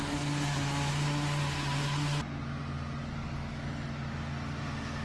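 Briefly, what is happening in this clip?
Diesel engine of farm machinery running steadily under load.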